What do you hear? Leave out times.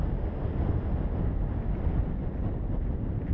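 Strong wind noise buffeting the microphone of a camera mounted on a road bike descending a mountain pass at speed.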